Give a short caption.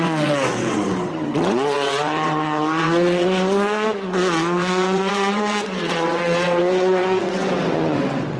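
Lancia Stratos HF Group 4 rally cars' mid-mounted Ferrari Dino V6 engines revving hard and running up through the gears, the revs climbing and falling again and again.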